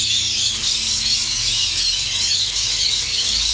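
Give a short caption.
A flock of wild parrots screeching and chattering in a treetop: a dense, unbroken din of shrill calls.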